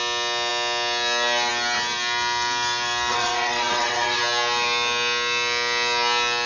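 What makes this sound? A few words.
hair clippers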